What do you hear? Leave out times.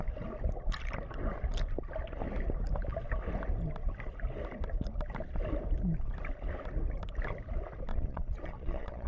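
Water sloshing and gurgling around a camera held underwater, muffled, with a low rumble and bubbles.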